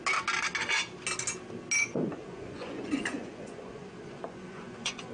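Steel blacksmithing tools and tongs clinking and clattering against the anvil and each other as they are handled and set down, a quick run of clinks in the first second and a half, then one short ringing clink about two seconds in and a few lighter taps.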